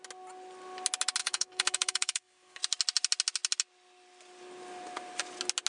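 A small hammer tapping nails rapidly and lightly into a pine strip laid on a hardboard panel, about ten quick taps a second, in short runs with pauses between.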